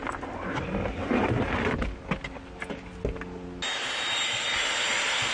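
Handheld cordless car vacuum: knocks and rattles as it is moved around the footwell while switched off, then it is switched on about three and a half seconds in and runs steadily.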